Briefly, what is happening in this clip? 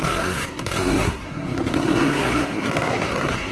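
Vintage trials motorcycle engine blipped up and down over and over as the bike climbs a steep slope, with frequent clattering knocks.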